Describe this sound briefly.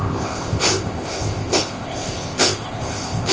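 Bhastrika pranayama (bellows breath).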